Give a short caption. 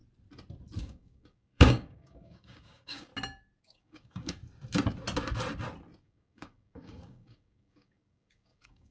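Kitchen knife crunching through the crisp crackling skin of oven-roasted pork belly on a wooden cutting board, in a series of short crackles and taps.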